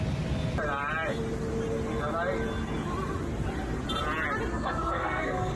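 Onlookers' voices exclaiming ("oh") in short bursts over a steady low rumble.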